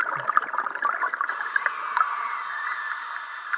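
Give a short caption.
Underwater bubbling and crackling from a diver's scuba regulator.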